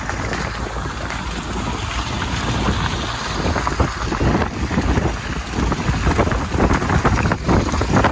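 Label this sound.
wind noise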